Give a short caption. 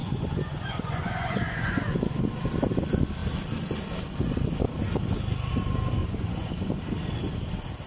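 Suzuki Gixxer 155's single-cylinder engine running as the bike rolls slowly, with wind on the microphone.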